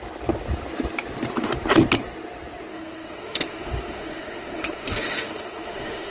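Steel burr shank knocking and scraping against the cast-iron walls of an intake manifold port as it is worked in, with light clicks throughout and two sharp metal knocks about two seconds in. The burr will not reach the spot because the port's angle is too sharp.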